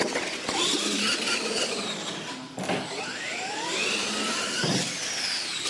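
R/C monster trucks' electric motors whining, the pitch of several overlapping motors rising and falling with the throttle, with a couple of sharp knocks about two and a half seconds in and near the end.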